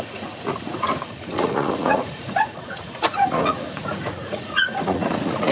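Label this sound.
steam locomotive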